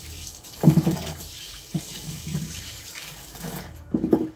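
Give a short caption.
Peeled inhame roots being washed by hand in a sink: irregular splashes and knocks as they are rubbed and handled.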